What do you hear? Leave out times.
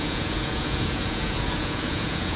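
Marble slab processing machinery running: a loud, steady machine noise with a strong hiss, as the slab moves along the roller conveyor into the machine.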